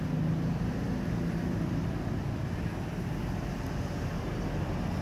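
Steady low outdoor rumble with a faint hum in it; no monkey calls or other distinct sounds stand out.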